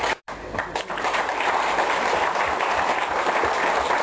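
Audience applauding: dense, steady clapping from a large crowd at the end of a speech.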